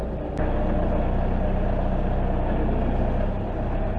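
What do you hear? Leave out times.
Manitou telehandler's diesel engine running steadily at low revs while its feeding bucket tips feed into the cattle trough.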